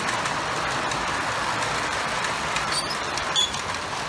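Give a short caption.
Model steam locomotive and coaches running along the track.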